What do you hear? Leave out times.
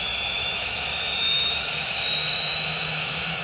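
Aérospatiale Gazelle helicopter's Turbomeca Astazou turboshaft running on the ground during start-up. It gives a steady whine that rises slowly in pitch, and a lower tone rises with it, as the engine and rotor run up.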